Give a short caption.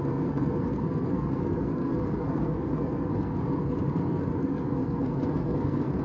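Steady in-flight cabin noise inside an Airbus A320-200: engine drone and rushing airflow with a faint steady hum, unchanging throughout.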